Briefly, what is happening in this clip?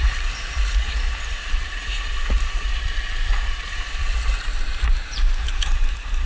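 A BMX bike ridden over a wet dirt trail, heard from a camera on the bike: an uneven rumble of bumps and wind on the microphone, a steady hiss of the tyres on wet ground, and scattered knocks and rattles from the bike over rough ground.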